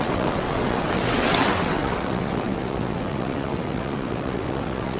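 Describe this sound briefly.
Ocean surf.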